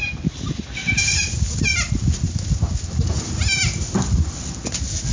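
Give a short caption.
Nigerian Dwarf goat kids bleating.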